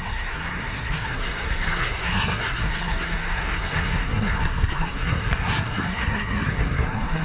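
Seawater sloshing and gurgling around a camera floating at the surface, a steady wash with a low rumble underneath.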